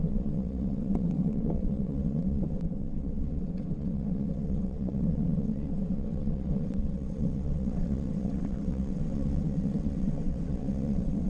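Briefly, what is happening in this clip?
Steady low wind rumble buffeting the microphone of a camera riding on a bicycle at race speed.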